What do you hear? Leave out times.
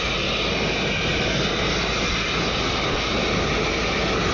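Grit-blasting nozzle firing a continuous, loud rushing blast of compressed air and abrasive grit against a truck's steel wheel rim and hub, stripping rust and paint. The tone shifts slightly a few times as the nozzle moves over the metal.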